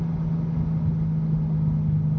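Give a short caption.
A 2008 C6 Corvette's 6.2-litre LS3 V8 running through an SLP aftermarket exhaust, heard from inside the cabin while driving, a steady low drone.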